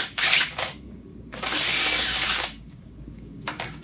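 Makita 18V cordless drill drilling a hole through a sheet-metal strip: several short bursts in the first second, then one steady run of about a second. A few light knocks near the end.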